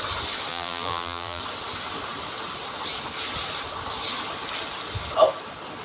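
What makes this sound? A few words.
brush and hose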